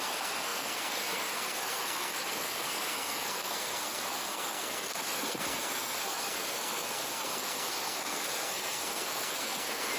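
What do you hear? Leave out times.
Shallow stream rushing steadily over stones.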